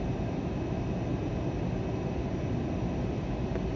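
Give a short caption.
Steady cabin roar of an Airbus A321 airliner on approach: engine and airflow noise heard from a window seat, even and unbroken.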